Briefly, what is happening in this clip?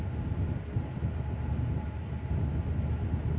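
Steady low engine and road rumble heard from inside a moving coach bus, with a faint steady hum.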